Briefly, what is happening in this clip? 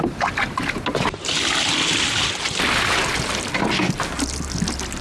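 Knocks and clatter on a fishing boat's deck as a fabric unhooking mat is handled.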